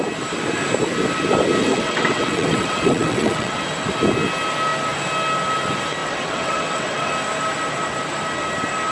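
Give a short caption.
Jet airliner engines whining steadily at the airport, several high tones held over a fluctuating rumble. The rumble comes and goes in uneven gusts, like wind buffeting the microphone.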